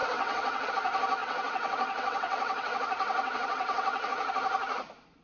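Starter cranking the Mercedes 500SEC's M117 V8 steadily for about five seconds without the engine catching, then stopping. It is a crank-but-no-start, which traces to the ignition coil putting out too little high voltage.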